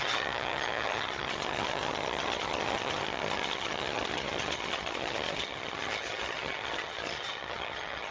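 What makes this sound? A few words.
train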